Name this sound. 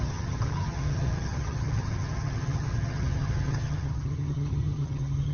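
car engine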